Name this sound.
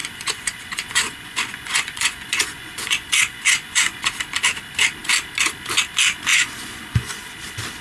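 model engine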